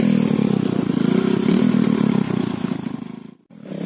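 Dirt bike engine revving up and down. The sound cuts out to silence for a moment about three and a half seconds in, then comes back.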